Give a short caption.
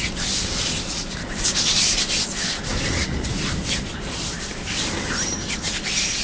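Hands rubbing bare skin on the arms close to the microphone: a continuous dry, hissing brush of skin on skin.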